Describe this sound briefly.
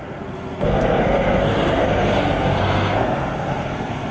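M1A1 Abrams tank on the move, its gas-turbine engine running as the tracks roll.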